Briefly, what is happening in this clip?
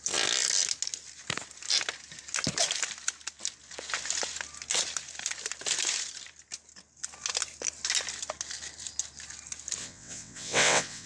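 Long-handled bypass loppers cutting through green bamboo culms: a run of irregular sharp snaps and crunches as the blades bite and split the stems.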